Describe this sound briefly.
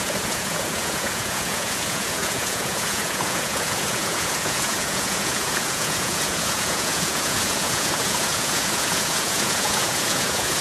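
Mountain creek rushing over and between boulders, a steady splashing flow of water.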